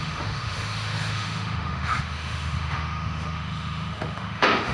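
A steady low engine hum with a faint steady high whine, a few light knocks, and one loud short noise about four and a half seconds in.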